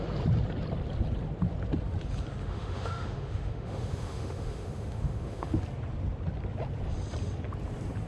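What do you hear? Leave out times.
Wind rumbling on the microphone over water slapping against a small boat's hull on choppy water.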